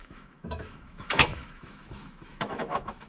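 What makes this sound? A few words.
knocks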